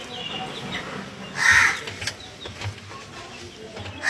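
A crow cawing twice, about one and a half seconds in and again near the end, with faint clicks between the calls.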